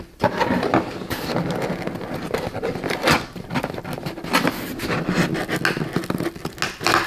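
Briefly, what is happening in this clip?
Cardboard shipping box being torn open by hand.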